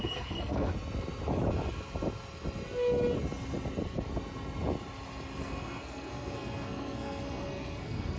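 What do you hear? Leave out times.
Road-rail excavator and its rake of loaded flat wagons rolling over the level crossing.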